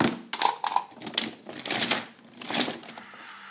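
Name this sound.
plastic toys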